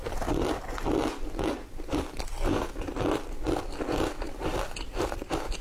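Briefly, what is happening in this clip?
Frozen fruit shaved ice being bitten and chewed.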